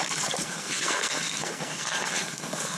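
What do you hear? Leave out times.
Footsteps wading and sloshing through shallow swamp water and pushing through brush, in uneven strides.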